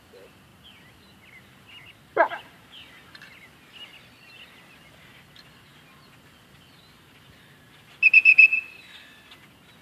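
Dog-training whistle blown as a quick run of about five short, shrill pips near the end, calling the dog in. Birds chirp faintly throughout.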